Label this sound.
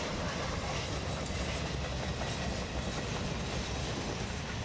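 steam train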